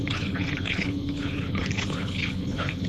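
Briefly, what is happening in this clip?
Cat chewing and biting into a chick it is eating: irregular crunching and clicking bites, close to the microphone.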